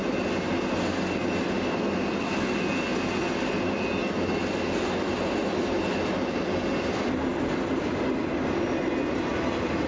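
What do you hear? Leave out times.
Freight train running at speed, heard from the deck of one of its cars: the loud, steady noise of the wheels on the rails and the cars rattling, with a faint high whine running through it.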